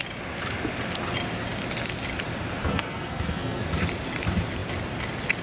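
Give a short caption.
Cat chewing and licking moist bonito flakes from a steel dish close to the microphone, with many small irregular wet clicks and smacks over a steady low rumble of wind on the microphone.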